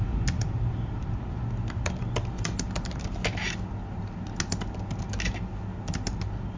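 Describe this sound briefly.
Typing on a computer keyboard: irregular key clicks, with short pauses between bursts of keystrokes, over a steady low hum.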